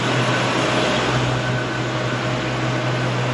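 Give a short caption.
City street traffic under an elevated railway viaduct.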